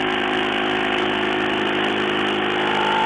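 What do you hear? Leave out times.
Red cordless driver motor running under heavy load, driving a long 6-inch TimberLOK screw through OSB into a spruce log.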